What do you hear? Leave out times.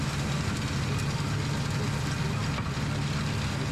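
Compact tractor engine running steadily under load, driving a flail mulcher that shreds thick blackberry brambles with a crackling, splintering noise over the drone.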